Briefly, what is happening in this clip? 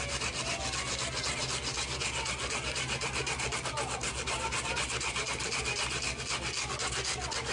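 Red onion being grated on a handheld grater: rapid, continuous scraping strokes.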